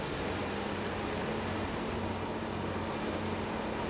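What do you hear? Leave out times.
Fire engines and their pumps running steadily, with the hiss of hose streams on a large fire.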